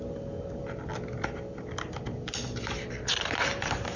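A hardcover picture book's paper page being handled and turned: a few faint scattered ticks, then a short rustle of the page turning near the end.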